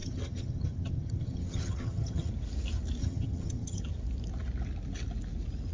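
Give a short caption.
A person chewing chow mein.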